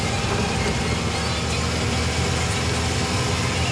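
Steady engine and road noise of a moving vehicle heard from inside the cabin, a low rumble.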